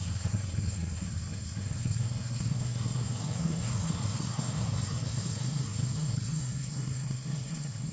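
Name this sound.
insects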